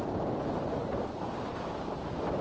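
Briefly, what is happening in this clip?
Wind buffeting the microphone of a moving motorcycle.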